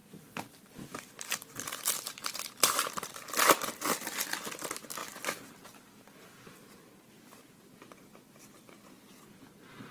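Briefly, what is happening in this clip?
Foil wrapper of a Panini Contenders hockey card pack being torn open and crinkled by hand.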